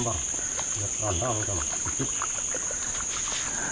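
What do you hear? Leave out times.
Steady high-pitched drone of forest insects, unbroken throughout, with softer chirping patches beneath it.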